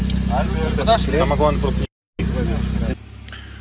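A steady low engine hum runs under men talking. It cuts out briefly about two seconds in, and a little after three seconds it gives way to a much quieter background.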